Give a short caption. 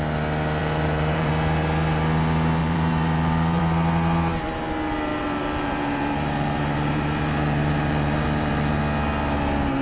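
Motorcycle engine at full throttle on a race track.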